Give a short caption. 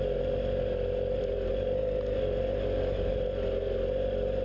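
BMW parallel-twin adventure motorcycle engine running under steady throttle on a gravel track, with low wind rumble on a helmet-mounted camera and gravel clatter under the tyres.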